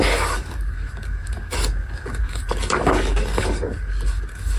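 Pages of a glossy board-game rulebook being turned by hand: a few brief papery rustles, the loudest about two and a half seconds in, over a faint low hum.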